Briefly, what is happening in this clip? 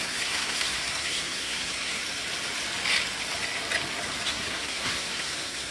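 Battery-powered Lego trains running on plastic track: a steady whirr of small electric motors and wheels rattling over the rails, swelling and fading a few times as trains pass close by, with occasional clicks.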